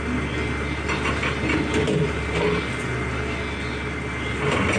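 Chicken gravy simmering in an open pressure cooker over a steady low hum, with a few louder bubbling plops about two seconds in and again near the end.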